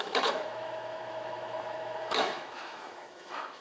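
Vertical sliding chalkboard panels being moved: a couple of knocks, then a steady two-tone squeal over a low hum for about two seconds, ending in a sharp thud as the board comes to a stop.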